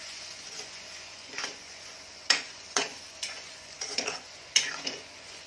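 Spatula stirring potatoes through thick masala in a stainless steel pan, knocking and scraping against the metal in irregular sharp clicks, the loudest about halfway through and near the end, over a faint sizzle.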